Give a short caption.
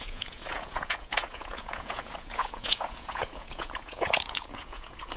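Close-miked eating of braised meat and rice: chewing and biting with many quick, irregular wet clicks and smacks.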